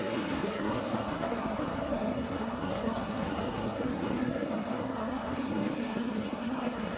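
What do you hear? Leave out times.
Panavia Tornado's twin RB199 turbofan engines running at taxi power as the jet taxis. A steady loud jet roar with a thin high turbine whine over it.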